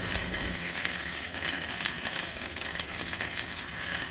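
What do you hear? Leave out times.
MIG welder running flux-core wire, welding quarter-inch-wall steel tubing with a steady crackling hiss. The arc runs in three beads.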